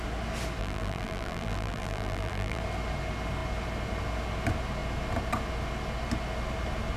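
Steady low background hum with a few faint short clicks and scrapes from a hobby knife blade trimming around a guitar's truss rod nut and plug, the sharpest two about four and a half seconds in.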